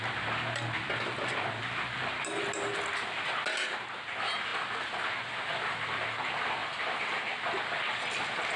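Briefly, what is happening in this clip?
Heavy rain falling steadily, mixed with hot oil sizzling in a steel kadhai.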